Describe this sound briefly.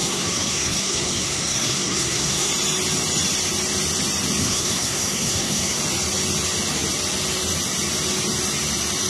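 CO2 laser engraving machine running while it cuts wood: a steady hum with an airy hiss, typical of its cooling and exhaust fans and air-assist pump.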